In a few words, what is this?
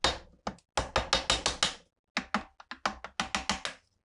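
metal tapping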